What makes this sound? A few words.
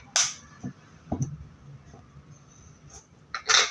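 sharp noise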